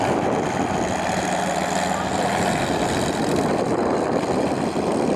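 Heavy trial truck's diesel engine running hard at full throttle as the truck climbs a steep dirt slope. The sound is loud and steady throughout.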